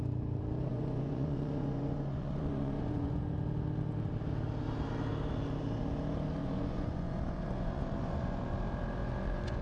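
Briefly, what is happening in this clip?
Kawasaki ER-6n 650 cc parallel-twin engine running under way, heard from the rider's position with steady wind rush; the engine note climbs a few times as the bike accelerates.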